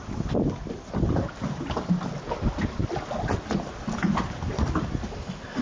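Irregular low thuds and knocks of footsteps on a fibreglass boat deck, with wind on the microphone.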